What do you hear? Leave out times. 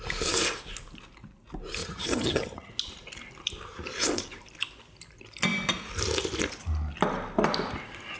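People eating tteokbokki in sauce: wet slurping and chewing in short, irregular bursts.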